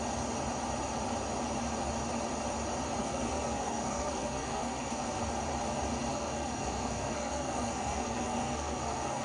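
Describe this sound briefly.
Handheld gas torch burning with a steady, unchanging hiss.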